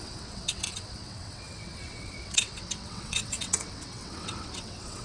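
Light metallic clicks and clinks of small Briggs & Stratton engine parts being handled and fitted by hand, in a few short clusters.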